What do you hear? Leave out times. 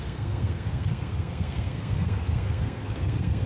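Wind rumbling on a handheld microphone, swelling and fading in uneven gusts.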